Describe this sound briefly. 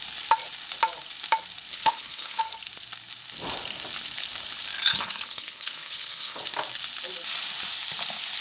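Garlic and sliced onion sizzling in oil in a nonstick frying pan.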